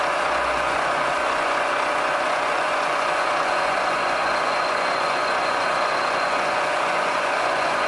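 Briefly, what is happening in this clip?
Milling machine running steadily.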